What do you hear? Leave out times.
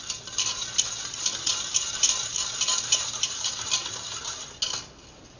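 Wire piano whisk beating a thickening roux-and-milk sauce in a metal saucepan, with rapid scraping and clicking against the pan.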